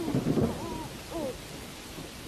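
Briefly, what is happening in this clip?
Steady rain with several peals of thunder.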